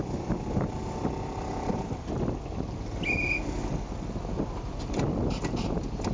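Engine rumble of a step-through motorbike riding slowly onto a small ferry's deck, over the docked ferry's own running engine. A short high beep comes about three seconds in, and a few sharp clicks and knocks near the end.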